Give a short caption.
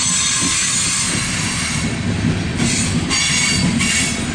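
Loaded coal train of hopper cars rolling past at close range: a steady rumble of wheels on rail.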